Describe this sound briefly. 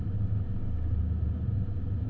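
Steady low rumble inside an airliner's cockpit on final approach.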